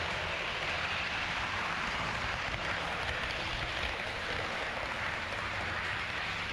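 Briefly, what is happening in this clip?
HO-scale model train running along KATO Unitrack, heard from a camera riding on the train.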